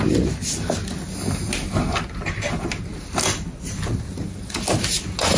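Hands pulling and handling bundled electrical wires: scattered light rustles and clicks, with a sharper click about three seconds in and several more clicks near the end.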